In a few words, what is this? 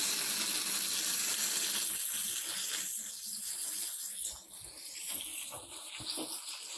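frying oil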